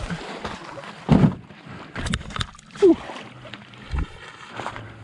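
Water splashing and sloshing in the shallows as a large flathead catfish is hauled ashore, with about four heavy splashes at irregular intervals.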